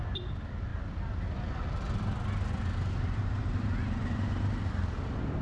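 Street traffic: a steady low rumble of vehicle engines and road noise that grows slightly louder about one and a half seconds in.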